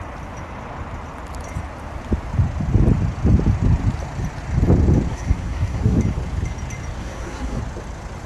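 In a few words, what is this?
microphone wind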